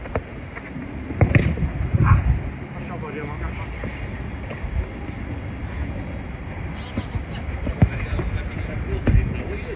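A football being kicked on artificial turf: two sharp strikes in quick succession about one and a half seconds in, the loudest sounds here, then single kicks near the end.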